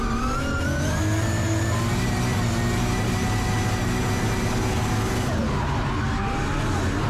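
Drift car's engine revving hard, its pitch rising and falling, with tyres squealing as the car slides sideways through a drift, heard from inside the stripped cabin.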